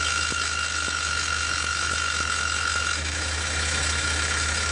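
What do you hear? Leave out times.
Hydraulic drill on a skid-steer-mounted mast drilling a 41 mm hole into reinforced concrete, over the skid steer's engine running steadily. A high whine comes and goes several times.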